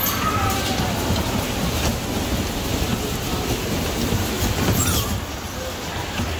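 Steady low rumble of a bumper car running across the rink floor, with a couple of brief knocks about one and a half and four and a half seconds in.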